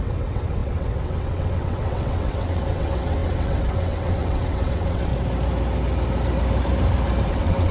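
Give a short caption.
Ford 352 cubic-inch (5.8 L) V8 of a 1960 Thunderbird idling steadily.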